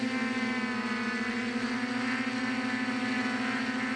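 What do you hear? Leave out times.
DJI F450 quadcopter's 2212 920 kV brushless motors and propellers buzzing steadily in flight, heard close up from a camera on the frame.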